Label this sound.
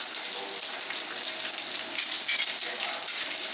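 griddle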